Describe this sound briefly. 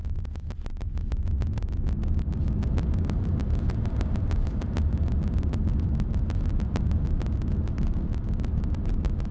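Car road noise heard from inside the cabin while driving.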